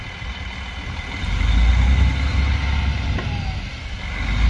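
Delivery truck's engine running, a deep rumble that grows louder about one and a half seconds in.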